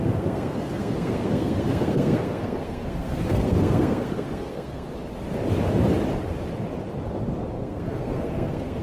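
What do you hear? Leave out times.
Ocean surf and wind: waves washing in.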